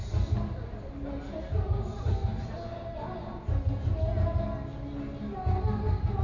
Legislature, Taipei - Protest party
Protest party, A young soldier deaths, Zoom H4n+ Soundman OKM II
中正區 (Zhongzheng), 台北市 (Taipei City), 中華民國